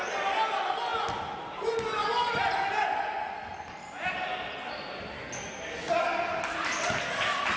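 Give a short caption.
Basketball game in an echoing gym: the ball bouncing on the hardwood court, with players and spectators calling out.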